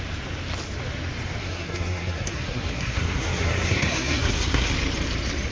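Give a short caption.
Street traffic on a rain-wet road: cars drive by with engines running and tyres on wet asphalt.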